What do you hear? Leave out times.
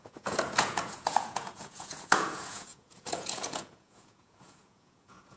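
Hands handling a cardboard box of Reeves watercolour paint tubes and paintbrushes on a hard stone surface: rustling, scraping and small clicks in several bursts with short pauses between them.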